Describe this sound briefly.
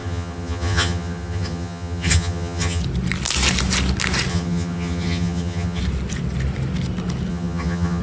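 Glitter slime being stretched and pressed flat by hand, giving soft sticky clicks and pops.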